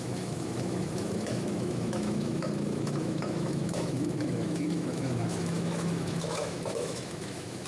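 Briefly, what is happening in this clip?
Egg and rice frying and sizzling in a pan while a spatula stirs and scrapes through them.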